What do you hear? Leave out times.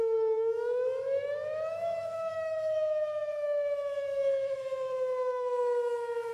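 Whelen Vortex R4 rotating outdoor warning siren sounding its attack signal. The pitch rises quickly.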